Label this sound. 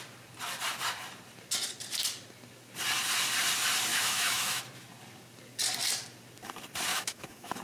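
rubbing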